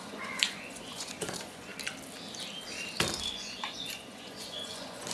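Eating by hand from a stainless-steel plate: fingers mixing rice with fish curry, with a few sharp clicks of fingers on the plate and chewing. The loudest click comes a little past halfway.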